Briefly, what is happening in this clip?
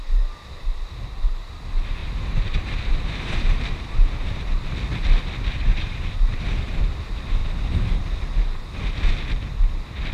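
Wind buffeting the microphone with a heavy, gusty rumble, over the wash of waves breaking on a rocky shore.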